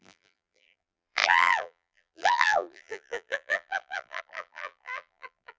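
A woman laughing hard: two loud, high-pitched shrieks of laughter, then a rapid run of short "ha" pulses, about five a second, that fades out near the end.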